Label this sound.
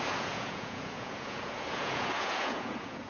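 ocean waves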